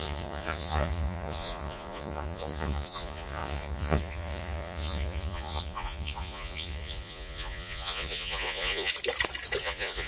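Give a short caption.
Small fountain pump's jet of water splashing and trickling steadily into a shallow turtle tub.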